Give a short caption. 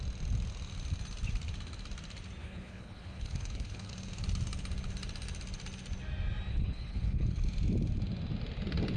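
Wind buffeting an action camera's microphone outdoors on the water, an uneven low rumble that comes and goes in gusts, with faint high chirping sounds over it.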